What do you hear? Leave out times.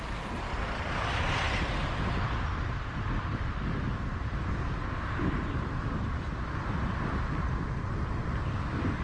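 Steady low rumble of road and traffic noise from a car driving through city streets.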